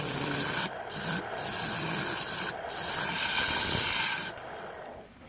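Lathe gouge cutting the inside of a spinning jackfruit-wood bowl: a steady scraping hiss, broken three times by brief lifts of the tool. Near the end the cutting stops and the sound falls much quieter.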